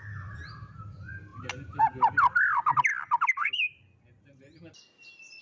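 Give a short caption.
White-rumped shama (murai batu) singing: sweeping whistled phrases.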